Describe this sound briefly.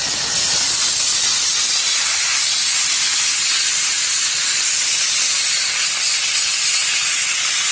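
OLT-P60 dry ice cleaning machine's blast nozzle hissing steadily, a jet of compressed air and dry ice spraying onto a computer circuit board to clean it.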